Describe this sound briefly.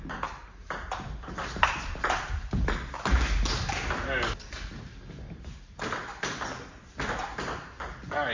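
Table tennis rallies: the ball clicking in quick alternation off the bats and the table, with short breaks between points.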